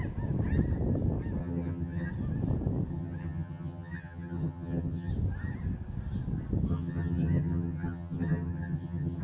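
A large flock of Canada geese honking in flight overhead, many short calls overlapping without a break, over a steady low rumble.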